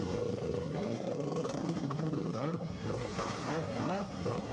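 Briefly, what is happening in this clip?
Stand-up jet ski engine revving hard and dropping back again and again during freestyle tricks.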